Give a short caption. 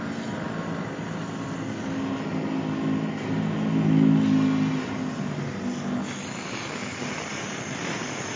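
Portable electric pressure washer running steadily, its pump motor humming over the hiss of the water jet spraying into the fins of a split-AC outdoor condenser unit.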